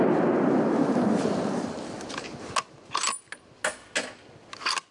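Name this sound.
gunshot echo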